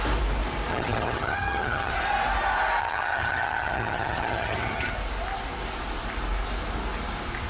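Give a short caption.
Recorded rain-and-thunder intro of a live rock concert: a steady hiss of rain.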